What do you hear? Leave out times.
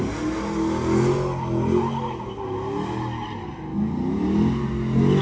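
Chevrolet Silverado pickup's engine revving hard and repeatedly.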